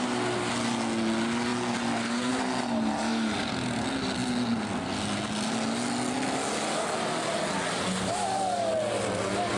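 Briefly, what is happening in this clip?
Engines of several old banger-racing cars running and revving during a demolition race, their pitch rising and falling, over a steady wash of track noise.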